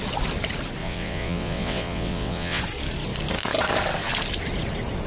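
A single sharp splash a little under three and a half seconds in: a snakehead fish thrashing at the water's surface on the line. A steady high-pitched drone runs underneath.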